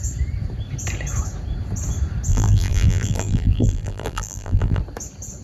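Rapid high-pitched chirping in short runs over a steady low rumble on the microphone, with a few soft knocks and clicks around the middle.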